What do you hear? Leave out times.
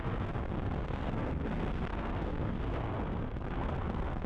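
Loud, steady wind buffeting the microphone.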